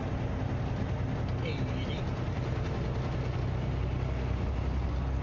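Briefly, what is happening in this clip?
Semi-truck's diesel engine running steadily at highway cruise on cruise control, with tyre and road noise, heard from inside the cab.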